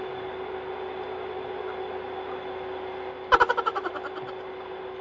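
Steady room hum with faint even tones. About three seconds in, a person's short vocal outburst of rapid pulses fades away within a second, a reaction to the taste of grilled chicken intestine.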